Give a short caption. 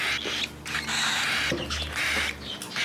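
Young lutino cockatiel making raspy, hissing begging calls in repeated bursts.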